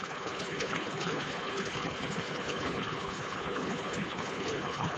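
Cornflour-thickened Manchurian gravy simmering in a pan with the fried balls in it: a steady soft bubbling, with a small click about five seconds in.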